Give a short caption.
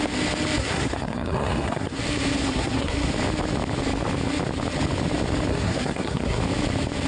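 DJI F550 hexacopter's six brushless motors and propellers buzzing steadily in flight, heard from the onboard camera with a rush of air over it. The pitch of the buzz steps a little up and down several times as the throttle changes.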